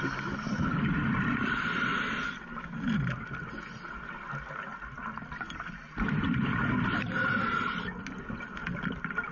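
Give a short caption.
Scuba regulator breathing underwater.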